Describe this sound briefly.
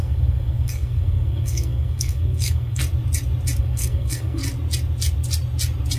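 Gem Damaskeene safety razor scraping through lathered stubble on the neck: faint, quick crisp strokes.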